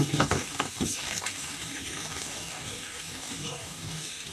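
Tap water running into a stainless steel mesh colander as blanched pork tail pieces are rinsed and rubbed by hand in the sink. There are a few sharp knocks in the first second and a half.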